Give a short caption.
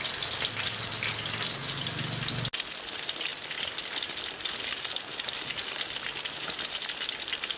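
Chicken thighs frying in hot oil in a steel wok: a steady, dense crackling sizzle.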